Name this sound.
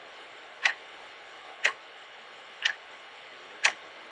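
clock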